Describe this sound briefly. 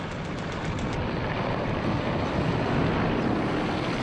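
A rushing noise, like wind or a distant rumble, swells to a peak and slowly fades.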